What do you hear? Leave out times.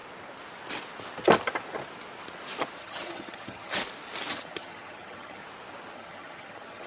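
Footsteps crunching and rustling in dry fallen leaves, irregular and uneven.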